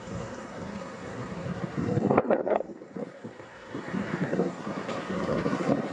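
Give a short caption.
A diesel-hauled freight train running slowly, its wagons knocking and clanking, over a steady engine note.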